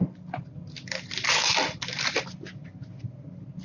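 Hockey trading cards being handled and slid against one another: a few light clicks, then a rustle about a second in that lasts about a second, and a shorter one after it.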